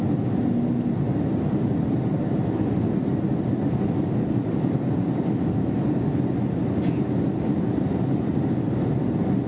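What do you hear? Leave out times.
Steady cabin noise inside a Boeing 767-300ER on approach with flaps extended: a loud, even, low rush of airflow and engines heard through the cabin wall.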